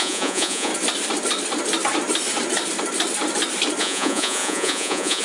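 Metal spatula of a mechanical wok-stirring arm scraping and knocking against a steel wok as it tosses food, a rapid, irregular clatter over a steady rushing noise.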